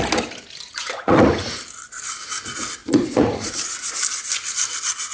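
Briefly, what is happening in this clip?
A metal scraping tool scrubbing stripped paint off a Brembo six-pot brake caliper under water, in quick back-and-forth strokes with a few short pauses.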